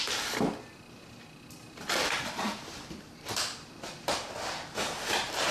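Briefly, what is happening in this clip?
A heavily taped cardboard box being worked open by hand, its packing tape and flaps tearing and scraping in a series of short rough noises.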